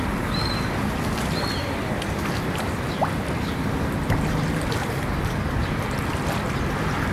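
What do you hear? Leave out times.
Steady low motor hum with water and wind noise, as aboard or beside a small motorboat on a lake. A few faint, short high chirps come and go.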